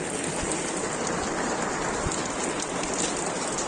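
Steady rain falling, an even hiss with scattered ticks of drops.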